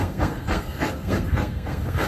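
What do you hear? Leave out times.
Steam locomotive chuffing steadily as it hauls the train, heard from a coach window.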